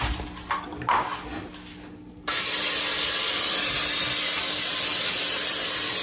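Aerosol olive oil cooking spray (Carlini) hissing in one long, steady burst that starts suddenly about two and a half seconds in, after a few light clicks as the can is handled.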